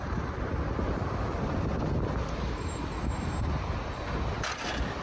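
Road noise from a moving car, with wind rumbling on the microphone and passing traffic, and two sharp knocks near the end.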